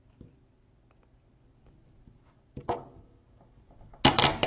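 Parts of a Ferrum Forge Archbishop folding knife being worked together at the freshly oiled pivot: a sharp metallic click about three seconds in, then a rough, grating metal scrape lasting about half a second near the end. It didn't sound good, a sign of tight tolerances at the pivot that calls for more lubrication.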